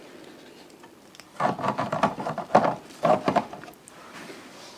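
3D-printed plastic lid and plant holders being handled and set onto a hydroponics reservoir. About one and a half seconds in there are two short runs of light knocking and rubbing, and near the end a single sharp click.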